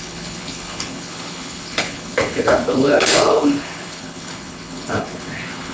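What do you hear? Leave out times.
Onions and ground beef frying in a skillet: a steady faint sizzle.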